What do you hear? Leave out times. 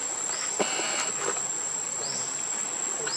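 Steady high-pitched insect drone.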